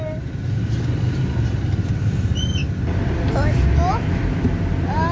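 Steady low rumble of a car heard from inside its cabin, broken by a few short snatches of a high voice.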